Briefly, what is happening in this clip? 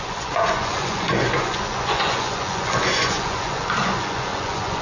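Scattered light metal clinks and taps, irregularly spaced, from small metal parts and tools being handled in toy-restoration work.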